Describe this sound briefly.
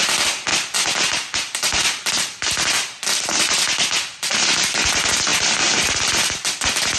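Standard Fireworks paperless 5000-wala firecracker chain going off in a continuous rapid barrage of bangs, with a few brief lulls.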